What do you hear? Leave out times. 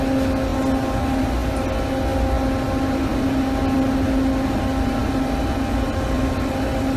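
Steady machine drone: one constant pitch with overtones over an even rushing hiss and low rumble, unchanging throughout with no knocks or breaks.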